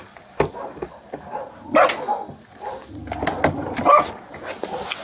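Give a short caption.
Feral dog barking.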